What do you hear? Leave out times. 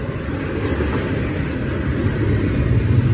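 Double-stack intermodal freight train rolling past.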